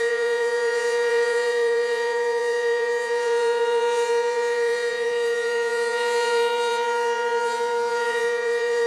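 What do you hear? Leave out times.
Sentry 15V2T dual-tone outdoor warning siren sounding the steady Alert signal, holding one loud, unwavering pitch throughout.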